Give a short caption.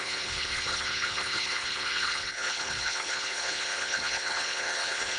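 Handheld rotary tool with a fine tapered burr running at high speed and grinding into mesquite wood. It makes a steady high whine.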